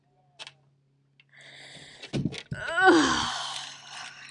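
A woman's drawn-out groan of disappointment, a loud falling "aww" about three seconds in, after a breathy exhale and a dull thud.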